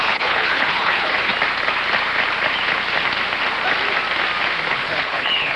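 Studio audience applauding steadily throughout, with faint voices underneath.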